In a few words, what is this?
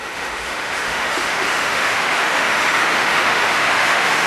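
audience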